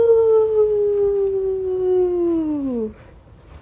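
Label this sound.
voice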